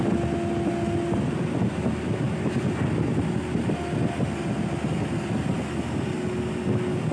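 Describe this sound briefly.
Kubota mini excavator's diesel engine running steadily under load as the machine digs and shifts about on its tracks, with a whine that comes and goes as the controls are worked.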